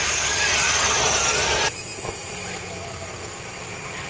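Electric motor and gear whine of a scale RC crawler truck, rising and falling with the throttle, over the rustle of its tyres on dry leaves. About two seconds in it cuts off suddenly, leaving a much quieter faint hiss.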